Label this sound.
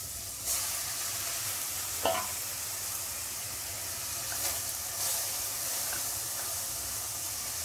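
frying food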